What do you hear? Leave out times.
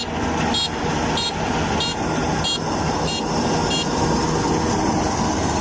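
Kubota DC-93 combine harvester running steadily while it cuts rice.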